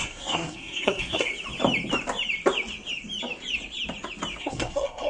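Young roosters in a coop calling: a quick run of short, high, falling chirps, about five a second, that fades out about three and a half seconds in, mixed with a few lower clucks.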